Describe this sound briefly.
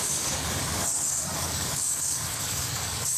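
Freight train of open coal wagons rolling over the rails.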